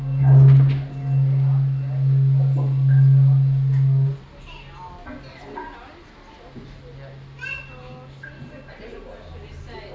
basel, dreispitz, shift festival, zelt, shift 4 kids
soundmap international
social ambiences/ listen to the people - in & outdoor nearfield recordings